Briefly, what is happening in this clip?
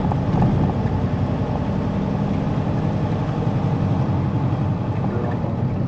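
Diesel engine of a 1999 Nissan Diesel Space Runner (KC-RM211GAN) non-step bus, running on the road.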